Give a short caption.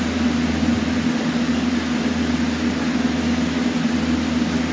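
Steady low background hum with a faint even hiss, unchanging throughout; no distinct handling sounds.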